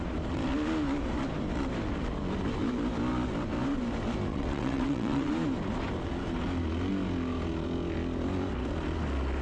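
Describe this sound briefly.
Yamaha YFZ450R race quad's single-cylinder four-stroke engine revving hard, heard close up from the quad itself, its pitch rising and falling continually with the throttle and gear changes as it is ridden at race pace over a dirt trail.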